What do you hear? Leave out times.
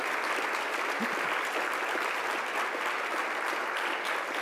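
Large audience applauding.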